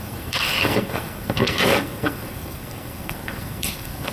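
Plastic pieces of a Technic-style building-brick set being handled: two short spells of rustling and scraping in the first two seconds, then a single sharp click near the end.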